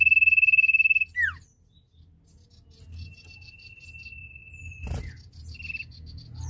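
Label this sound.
common iora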